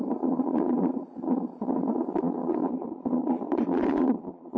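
An unborn baby's heartbeat heard through a fetal Doppler heart monitor: a fast, rhythmic whooshing beat, about two beats a second.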